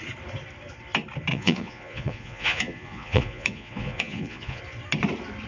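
A cooking utensil stirring a thick mix of beans, vegetables and coconut milk in a stainless-steel pot. It knocks and scrapes against the pot in irregular strokes, about eight sharp clinks spread through.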